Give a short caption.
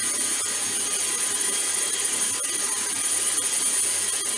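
DeWalt cordless drill boring into a tiled wall.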